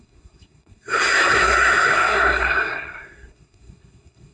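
A woman taking one slow, audible breath lasting about two seconds, beginning about a second in and fading away, paced as part of a count-of-four box-breathing exercise.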